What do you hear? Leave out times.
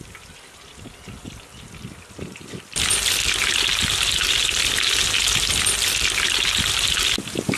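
Battered chicken pieces deep-frying in hot oil in a kadai.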